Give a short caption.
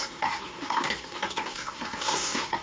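Close-miked eating sounds: chopsticks clicking and scraping on ceramic plates.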